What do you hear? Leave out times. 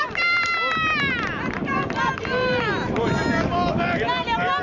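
Several people shouting and calling out over one another.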